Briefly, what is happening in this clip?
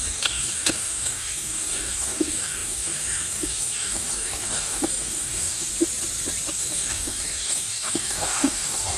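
Close-up eating sounds of a person chewing and biting fried fish off chopsticks: small irregular clicks and lip smacks over a steady high hiss.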